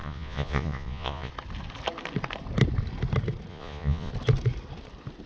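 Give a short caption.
Mountain bike riding over a dry dirt trail: tyres crunching on loose grit and stones, with the bike rattling in irregular clicks and knocks over a low rumble of air on the microphone.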